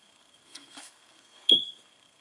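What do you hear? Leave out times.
Scattered light knocks, taps and rustles of things being handled on a tabletop: a sneaker set down and a plastic bottle picked up.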